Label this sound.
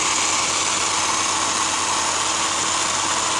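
chainsaw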